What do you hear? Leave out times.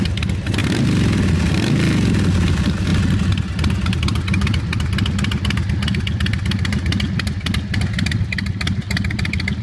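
Carbureted 111-cubic-inch S&S V-twin of a chopper motorcycle running through Vance & Hines exhaust pipes, just started.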